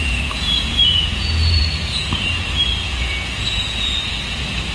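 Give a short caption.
Many short, high chirps at varied pitches from small animals, scattered through the whole stretch over a low steady hum.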